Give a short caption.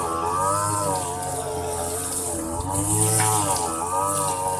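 A small engine running unevenly.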